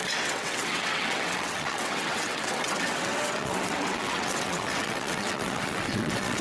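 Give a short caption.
Wind rumbling and hissing on the microphone outdoors, steady throughout, with a faint low hum and scattered light ticks underneath.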